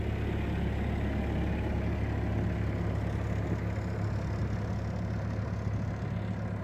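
Ditch Witch JT9 horizontal directional drill's engine running steadily at idle, a low, even drone.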